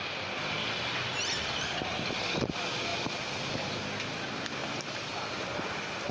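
Street traffic noise: a steady hum of motor vehicle engines, with motorcycles and cars running close by.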